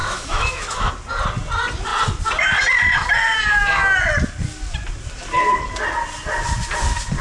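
A rooster crowing: one long call falling in pitch, the loudest sound, about two and a half seconds in, with a second, steadier drawn-out call near the end. Chickens cluck around it, and there are low knocks and bumps throughout.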